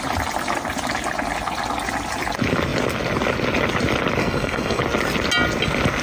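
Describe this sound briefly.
Steady bubbling, sloshing water sounds.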